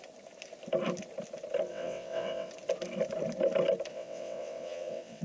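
Underwater sound picked up by a camera in its housing as a freediver swims over the seabed: crackling clicks over a steady hum, with louder bursts of noise about 0.5 seconds in and again about 3.5 seconds in.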